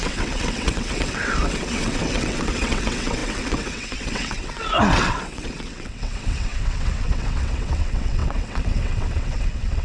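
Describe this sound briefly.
Mountain bike ridden along a dirt trail, heard from the bike: a steady rumble of tyres on the ground, wind on the microphone, and the bike rattling and knocking over bumps.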